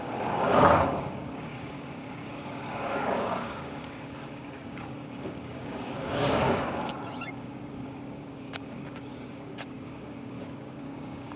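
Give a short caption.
Construction-site ambience: a steady low engine hum of heavy machinery.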